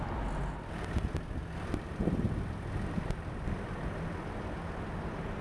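Steady outdoor traffic noise with wind on the microphone.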